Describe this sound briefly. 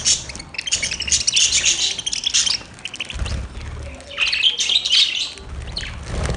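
A flock of budgerigars chattering and chirping continuously in dense, overlapping warbles while they feed, with brief bursts of wing flapping and low thumps as birds flutter about.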